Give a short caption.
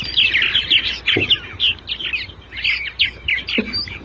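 Bird chirping and twittering: a fast, unbroken run of many short high notes, each falling in pitch.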